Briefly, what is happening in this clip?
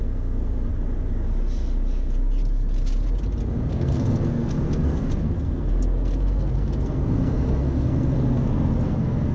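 Renault Trucks T-range lorry on the move, heard from inside the cab: a steady engine drone with road and tyre noise.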